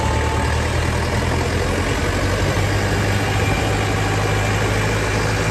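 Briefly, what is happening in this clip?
Tractor engine running steadily as the tractor drives with a silage feed-out wagon in tow.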